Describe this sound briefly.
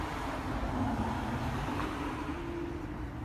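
Road traffic: a vehicle passing on the road outside.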